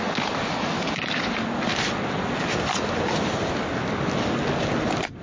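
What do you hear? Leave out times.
Clinks and knocks of camp cooking gear and ingredients being handled over a steady rushing hiss.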